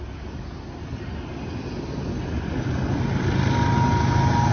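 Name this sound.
freight train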